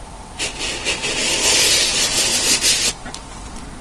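A pen tip scratching on paper as it is drawn round in the hole of a plastic circle-drawing stencil. The soft, high-pitched scratching starts just over half a second in and stops about three seconds in.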